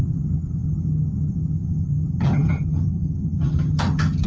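Steady low rumble with sharp knocks and clacks over it: one about halfway, then a quick run of four or five near the end, the last the loudest.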